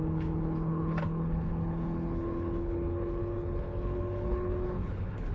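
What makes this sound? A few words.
car engine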